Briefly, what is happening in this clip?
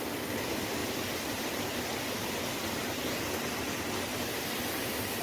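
Steady rushing water, like a fast stream.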